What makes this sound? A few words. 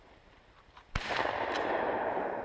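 gun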